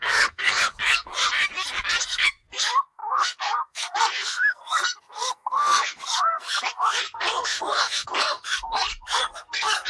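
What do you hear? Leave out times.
Recorded calls of black-crowned night herons: short calls in rapid, almost unbroken succession.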